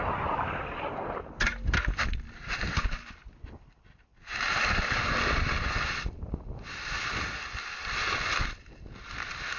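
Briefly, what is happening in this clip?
Rocket-mounted camera coming down and hitting the ground: rushing wind noise over the microphone.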